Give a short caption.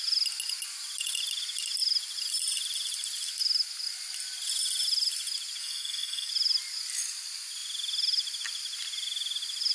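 Chorus of insects.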